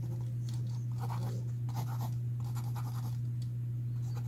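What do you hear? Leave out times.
Mechanical pencil lead scratching across sketchbook paper in short bursts of strokes, with a steady low hum underneath.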